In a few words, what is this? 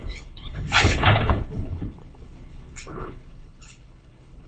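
cat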